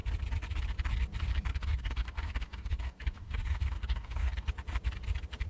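Rapid typing on a computer keyboard: a dense, irregular clatter of key clicks.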